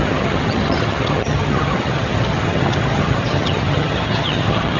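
Insects trilling steadily on one high pitch, with a few short falling bird chirps about four seconds in, over faint outdoor background noise.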